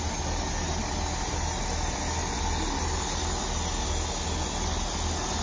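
First Great Western diesel multiple unit standing at the platform with its engine idling: a steady low throb under a constant hiss.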